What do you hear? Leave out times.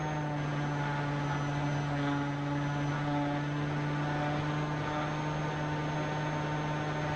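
Electric motor and propeller of a small R/C flying wing, heard from a camera mounted on the plane, running steadily in flight. It makes a constant droning whine whose pitch shifts slightly now and then with the throttle.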